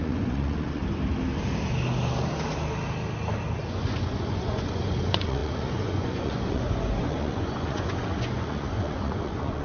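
Street traffic: a steady low rumble of road vehicles and engines, with a few faint ticks.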